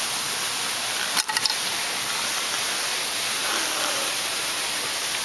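Steady even hiss, like rushing water or wind noise, with a short cluster of clicks about a second in and a faint voice-like sound near the middle.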